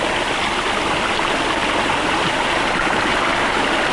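A faint, steady rushing noise with a few soft ticks, and no voice.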